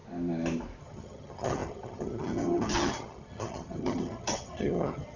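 A man's low muttering under his breath while fitting the plastic handle parts of a lawn vacuum together, with a few clicks and knocks of the parts; the sharpest knock comes about one and a half seconds in.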